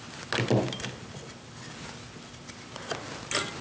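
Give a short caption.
Small parts being handled on a workbench: a handful of sharp clicks and light clatter as circuit boards, small plastic standoffs and a screwdriver are picked up and set down.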